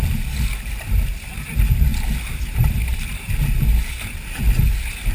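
Dragon boat being paddled: a low rumble of water against the hull and wind, picked up on the boat itself, surging about once a second.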